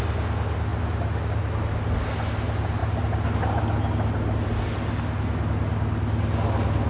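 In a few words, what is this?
ship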